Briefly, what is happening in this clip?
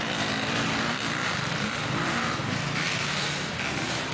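Off-road dirt bike engines revving hard and dropping back again and again, the pitch rising and falling with each twist of the throttle, at times more than one bike at once.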